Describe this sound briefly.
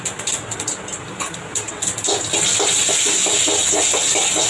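Tempering seeds (mustard seeds with urad and chana dal) frying in hot groundnut oil in a kadai, sizzling and popping.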